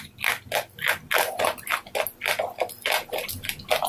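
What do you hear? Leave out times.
Close-up crunchy chewing of raw salad greens.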